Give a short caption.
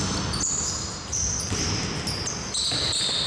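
Indoor basketball game: sneakers squeak again and again on the gym floor and the ball bounces, with players calling out, all echoing in the hall.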